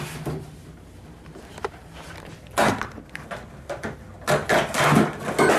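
Cardboard Coca-Cola 12-pack carton being handled, with rustling, scraping and knocks as cans are pulled out of the box. There is a sharp knock at the start and a run of louder rustling from about halfway.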